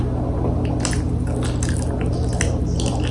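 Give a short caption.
A person chewing a mouthful of a Dave's Hot Chicken fried chicken slider: faint, irregular small crunches and wet mouth clicks, over a steady low hum.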